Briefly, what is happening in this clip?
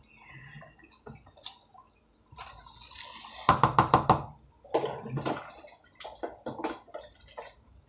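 Household containers and utensils being handled: scattered clinks and knocks.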